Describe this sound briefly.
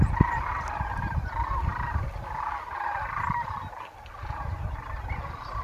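A large flock of wild geese calling, with many honks overlapping into a continuous chorus.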